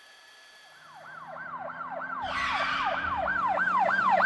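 Emergency-vehicle siren in a fast yelp, about four cycles a second. It fades in about a second in and grows steadily louder.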